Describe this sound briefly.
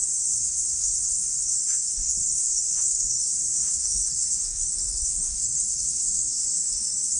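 Insect chorus: a steady, high-pitched drone that holds unchanged throughout.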